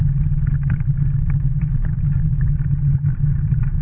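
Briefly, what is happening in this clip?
Dog-drawn kart rolling along a dirt track: a steady loud rumble from the wheels, with many small clicks and rattles from the kart.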